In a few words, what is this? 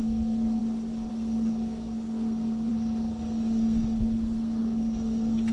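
engine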